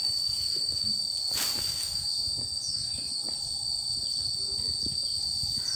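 Insects droning outdoors in a steady high-pitched tone, with a single sharp click about one and a half seconds in.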